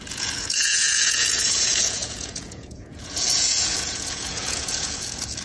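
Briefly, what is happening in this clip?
Dry brown rice pouring from a plastic jar into a plastic measuring cup, the grains rattling.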